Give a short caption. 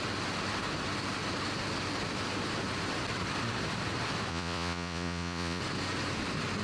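Motorcycle running at road speed, its engine a steady drone under a strong rush of wind over the microphone. The bike is a Honda CB1100EX with an air-cooled inline-four.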